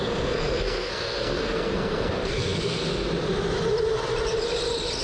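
Electric go-karts running hard on an indoor track: a steady high motor whine that rises and falls in pitch as the karts speed up and slow through the corners, over a constant rush of running noise.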